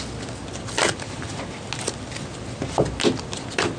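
Stiff glossy Panini Prizm trading cards being flicked over one by one from a stack held in the hand: a few short, crisp card snaps, one about a second in and three close together after three seconds.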